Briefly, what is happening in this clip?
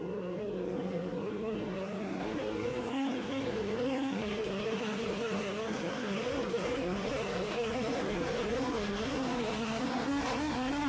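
Diesel pickup truck's engine pulling a weight-transfer sled.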